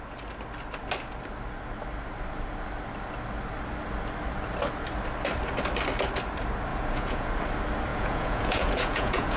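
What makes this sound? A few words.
clicking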